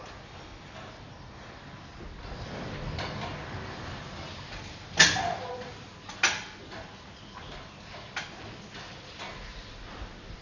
Eine Kuh leckt Mineralsalz aus einem Eimer.
A cow licks mineral salt from a bucket.